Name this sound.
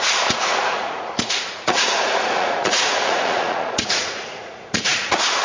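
fireworks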